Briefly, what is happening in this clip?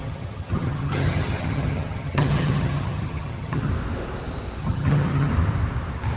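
A basketball dribbled and bounced on a hard court: sharp thuds at uneven intervals, over a steady low rumble.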